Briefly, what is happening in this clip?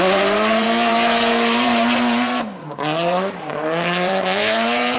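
Drift cars sliding at speed, their engines revving hard and dropping away with quick throttle changes over squealing tires.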